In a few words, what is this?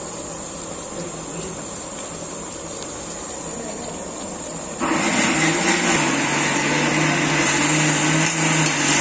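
electric motor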